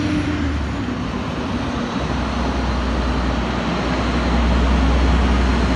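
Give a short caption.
Volvo automated side-loader garbage truck working the curb: its diesel engine runs steadily while the hydraulic arm lifts carts and tips them into the hopper, with sharp knocks of carts against the truck.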